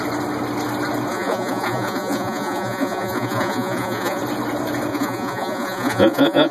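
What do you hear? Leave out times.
Steady, water-like rushing noise with a low, even hum underneath, unchanging throughout.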